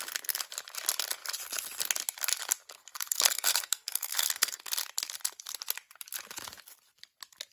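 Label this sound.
plastic wrapper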